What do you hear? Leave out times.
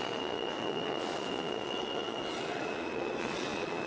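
New York City subway R train running through an underground station.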